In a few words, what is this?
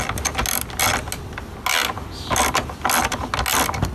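ratchet wrench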